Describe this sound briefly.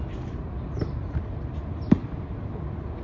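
A basketball striking hard during a pickup game: two sharp knocks.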